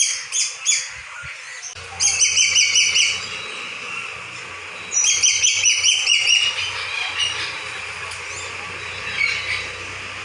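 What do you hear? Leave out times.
Small birds chirping.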